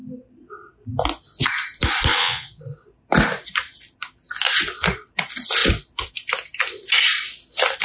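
Close-up handling of soft modeling clay and a plastic seashell mold: irregular squishing, crackling and clicking, with one sharp click about three seconds in.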